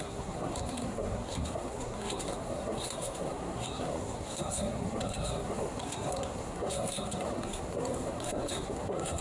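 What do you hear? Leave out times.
Long-handled grass shears snipping the grass edge of a path.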